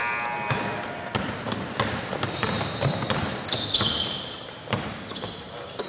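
Basketball bouncing on a gym floor during play, mixed with short high squeaks. A held buzzer-like tone cuts off about half a second in.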